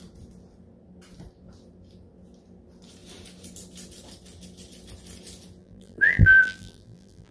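Dogs' paws scuffling and clicking on a tile floor, then near the end a short, loud whistle that dips slightly in pitch and holds before stopping.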